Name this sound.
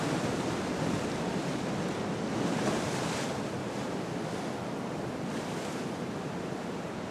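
ocean waves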